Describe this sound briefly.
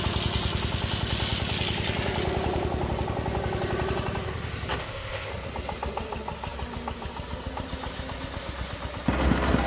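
Single-cylinder diesel engine of a công nông three-wheeled farm truck running with an even, rapid beat.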